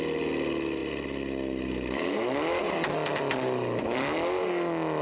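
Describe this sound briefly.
Tuned MINI Cooper S (F56) turbocharged 2.0-litre four-cylinder with catless downpipes, revved over and over at a standstill.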